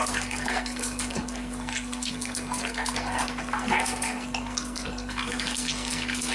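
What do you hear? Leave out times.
American pit bull terrier eating raw meat from a stainless steel bowl: quick, irregular wet chewing and smacking over a steady low hum.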